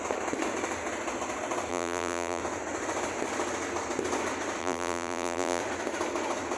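Fireworks and firecrackers going off across a town in a continuous dense crackle, with scattered louder pops.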